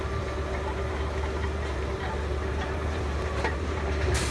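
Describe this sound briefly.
ROPA sugar beet cleaner-loader running steadily, its diesel engine and conveyors droning as it loads beets into a truck.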